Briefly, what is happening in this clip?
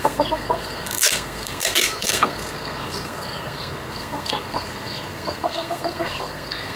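Domestic hens clucking in short bursts now and then, with a few sharp clicks in between.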